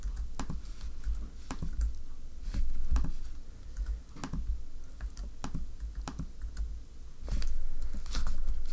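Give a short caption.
Typing on a computer keyboard: irregular clusters of keystrokes as numbers are entered into spreadsheet cells.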